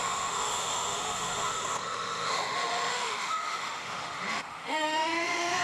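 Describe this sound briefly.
The 4.6 cc nitro glow engine of a four-wheel-drive RC monster truck running, its pitch rising and falling again and again as the throttle is blipped while it drives.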